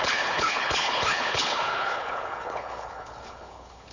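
IAI Model 5000 .45 ACP 1911-style pistol fired in a rapid string of shots, about three a second, each report echoing. The shots thin out and the echoes fade away over the last two seconds, over a faint ringing tone.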